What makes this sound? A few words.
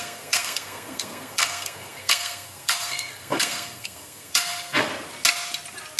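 hammer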